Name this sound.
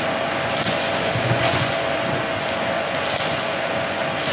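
mouse and keyboard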